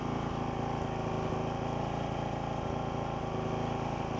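Small single-cylinder Briggs & Stratton engine on a Craftsman counter-rotating rear-tine tiller, running steadily up close. It cuts off suddenly near the end.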